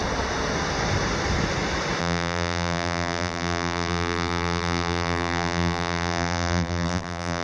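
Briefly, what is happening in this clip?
Steady rush of river water spilling over a stepped block-stone weir, with wind rumbling on the microphone.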